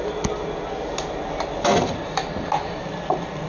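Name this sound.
handling noise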